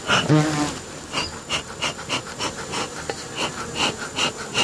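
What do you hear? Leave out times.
Honeybees buzzing around an open hive.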